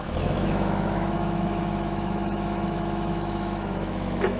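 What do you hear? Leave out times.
Kubota mini excavator's diesel engine idling.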